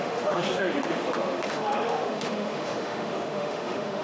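Field sound of a rugby match in play: a steady wash of stadium noise with faint distant voices, and a few sharp knocks about one, one and a half and two and a half seconds in.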